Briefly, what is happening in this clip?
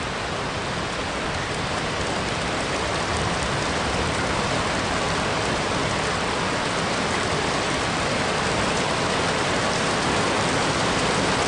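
Steady rain falling.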